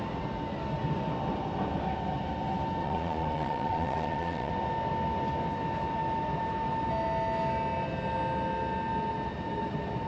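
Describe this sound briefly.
SMRT C151 metro train running at speed, heard inside the car: a steady rumble of wheels on rails under a constant whine from the traction motors.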